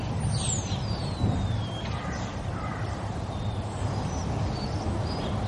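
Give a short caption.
Birdsong ambience: many birds chirping and giving short falling whistles, scattered throughout, over a steady low rumble.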